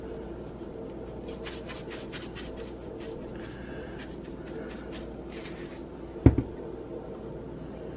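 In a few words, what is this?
food preparation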